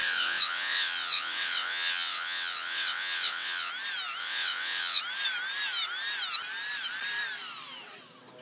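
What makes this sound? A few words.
angle grinder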